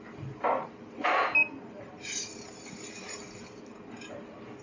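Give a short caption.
Coffee-bar work sounds: cups, saucers and metal tools clinking and knocking at irregular intervals.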